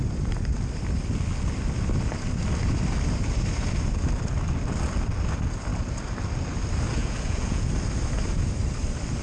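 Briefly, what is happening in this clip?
Wind buffeting the microphone of a camera riding on a mountain bike, over a steady rumble of tyres rolling on a loose gravel trail.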